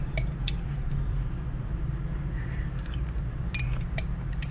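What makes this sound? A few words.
spoon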